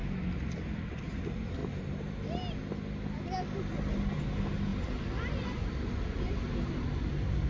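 Steady low rumble of distant city traffic, with faint snatches of voices now and then.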